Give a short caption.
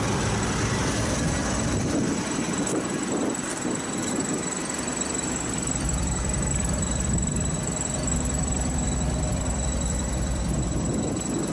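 A 1980 Jeep's engine idling steadily.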